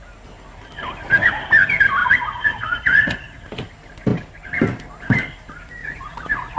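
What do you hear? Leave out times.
Film soundtrack hiss.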